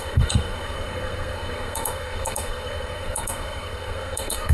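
Computer mouse buttons clicking while drawing in CAD software: about nine short, sharp clicks at irregular intervals, some in quick pairs.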